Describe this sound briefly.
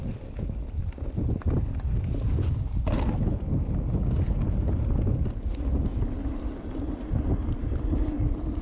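Wind buffeting the microphone while riding an e-bike, a steady low rumble with a few sharp clicks.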